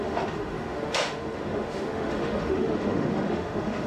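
An Amtrak Acela Express running at speed, heard from inside the car: a steady rumble of wheels on rail with sharp clicks as the wheels cross track joints, the loudest click about a second in.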